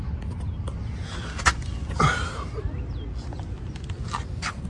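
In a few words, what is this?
background noise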